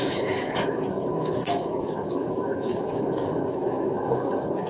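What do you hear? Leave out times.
Onion pakoras deep-frying in hot oil: a steady sizzle dotted with many small crackles and pops.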